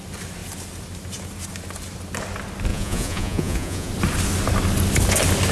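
Footsteps and clothing rustle of a person walking across a carpeted wooden stage, starting about halfway through, over a low steady hum.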